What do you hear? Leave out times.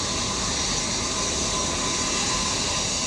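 Jet engines of a four-engined Airbus A340-300 at high power on its takeoff roll.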